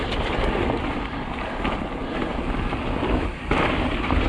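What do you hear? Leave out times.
Mountain bike riding down a rough trail: tyres rolling over rough ground, with frequent knocks and rattles as the bike goes over bumps. Wind rumbles on the microphone throughout.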